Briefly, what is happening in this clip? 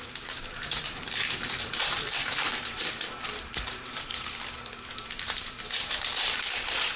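Foil wrappers of trading-card packs crinkling and rustling as the packs are handled and stacked, in irregular crackly bursts, over a faint steady low electrical hum.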